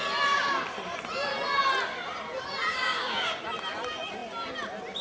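Several high-pitched voices of children and adults calling and talking over one another at once, with a short high whistle blast near the end.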